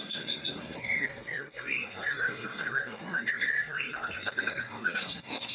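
Several caged blue-crowned hanging parrots calling over one another: a high, thin, rapid trill held for a few seconds, with quick rising chirps and fast runs of short notes beneath it.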